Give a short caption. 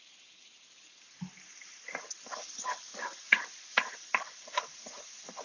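A spatula stirring and tapping in a skillet of spinach.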